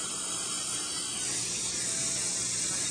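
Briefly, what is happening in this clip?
Loud steady hiss over a faint low hum.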